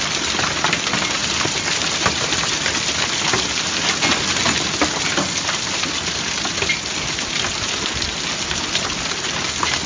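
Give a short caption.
Hail and heavy rain pelting a wooden deck and a glass-top patio table: a steady, dense hiss of rain with many sharp clicks of hailstones striking.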